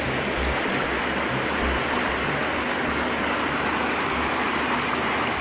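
Creek rapids rushing and splashing over rocks: a loud, steady rush of water that eases slightly near the end.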